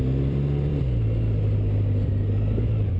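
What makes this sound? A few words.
ATV engine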